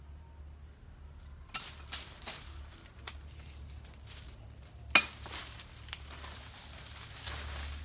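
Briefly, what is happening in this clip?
Scattered sharp snaps and clicks from a tree's branches being gripped and pulled by hand.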